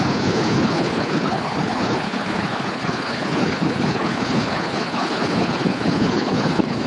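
Lake surf breaking onto the beach in a steady rush, with wind buffeting the microphone.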